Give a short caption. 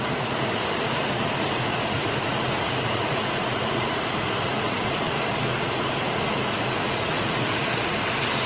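Heavy rain pouring steadily, a dense unbroken hiss.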